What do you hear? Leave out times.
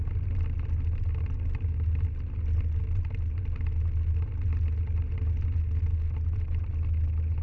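Can-Am Outlander 1000 XT-P ATV's V-twin engine running steadily while riding at a constant cruising speed, heard from a camera on the machine with a heavy, fluctuating wind rumble on the microphone.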